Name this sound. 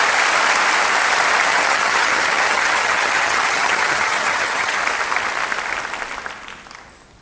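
audience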